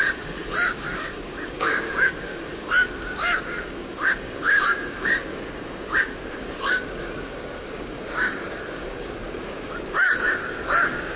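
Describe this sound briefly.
Black-crowned night heron calls: many short, harsh calls in quick succession.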